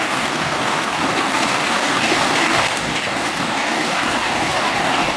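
Shallow creek running over rocks, a steady babble of flowing water. It cuts off abruptly near the end to a low, steady rumble inside a car.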